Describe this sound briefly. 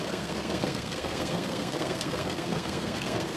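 Heavy rain falling steadily on a car.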